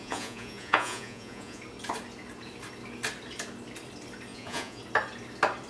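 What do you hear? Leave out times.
Dishes and utensils clinking and knocking on a kitchen counter during food preparation.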